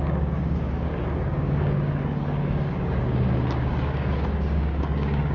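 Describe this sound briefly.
Steady low hum and hiss of an old television broadcast soundtrack, with a few faint ticks.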